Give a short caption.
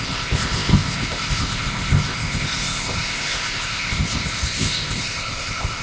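Steam train passing close by: Bagnall 0-6-0 saddle tank No. 401 hauling a rake of carriages, the wheels rolling over the rails with a steady rumble and hiss.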